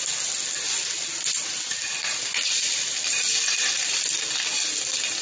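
Halved boiled eggs sizzling in oil on a dosa griddle. A metal spatula scrapes and taps on the griddle a few times as the eggs are turned over.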